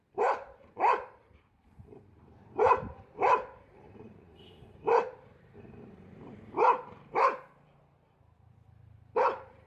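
Bully Kutta dog barking: nine loud barks, mostly in pairs about half a second apart, with short pauses between the pairs.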